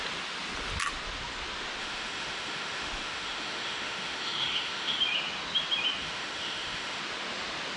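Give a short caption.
River water running steadily.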